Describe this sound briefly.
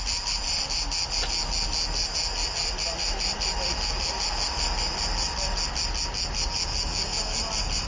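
Cicadas chirring: a dense, rapidly pulsing high buzz over a low rumble.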